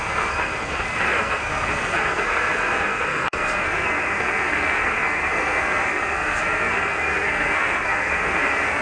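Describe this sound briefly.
Steady static hiss from an Airbus A340's HF radio receiver. It is interference from the static discharge of St. Elmo's fire as the aircraft flies through strong electric fields.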